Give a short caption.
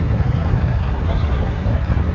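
Motorcycle engine running with wind noise on the rider's mic in slow traffic: a steady low rumble.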